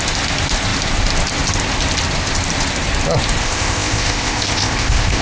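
Heavy rain pouring down steadily, with many scattered drip ticks. A brief low sound stands out about three and a half seconds in.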